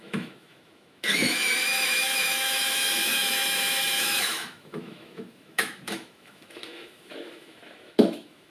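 Small cordless power screwdriver with a hex (Allen) bit running steadily for about three seconds, backing out one of the bolts on a motorcycle engine's starter clutch. A few light clicks and taps of tool and metal come before and after.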